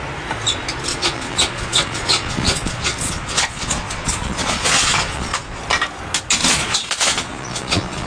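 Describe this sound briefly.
Rapid metallic clicking and rattling from an engine hoist and its chain as an engine and transmission are lifted, coming in runs with a few short breaks.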